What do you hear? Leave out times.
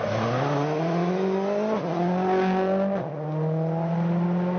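Ford Focus RS WRC rally car's turbocharged four-cylinder engine accelerating hard past at full throttle.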